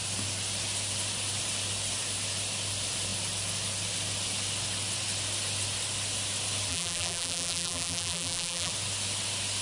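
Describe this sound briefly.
String beans and eggplant sizzling in hot oil in a pan.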